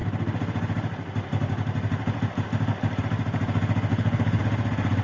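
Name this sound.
motorcycle engine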